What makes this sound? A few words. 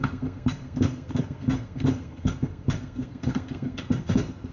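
spatula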